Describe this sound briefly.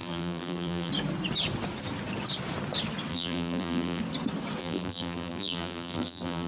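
Songbirds chirping.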